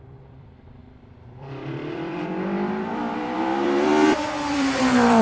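Car engine revving up with rising pitch, starting about one and a half seconds in from a faint low hum. The pitch drops suddenly about four seconds in, then falls away steadily as the car goes by, loudest near the end.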